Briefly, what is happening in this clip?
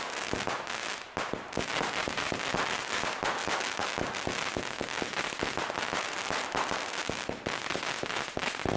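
Lesli Super Mad Dentist consumer firework battery firing. It opens with a loud, dense rush of shots.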